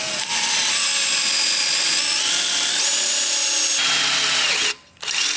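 Power drill running under load, its bit boring a hole through the side of a metal scooter deck: a steady whine for about five seconds that stops suddenly, then a brief second burst near the end.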